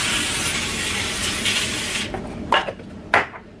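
Aerosol cooking spray hissing steadily for about two seconds as foil is coated, then cutting off, followed by two short clicks.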